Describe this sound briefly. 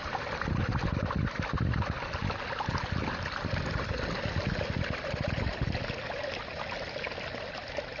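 Small brook running beneath snow cover, a steady trickling and gurgling of water through openings in the snow.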